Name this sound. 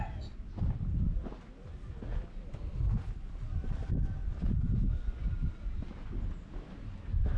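rooster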